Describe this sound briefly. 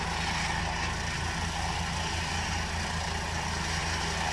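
An engine idling steadily: a constant low hum with a faint whine above it, unchanging throughout.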